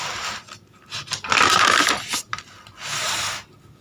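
Paper rustling as the pages of a notebook are turned and handled, in four short rustles; the loudest comes about one and a half seconds in.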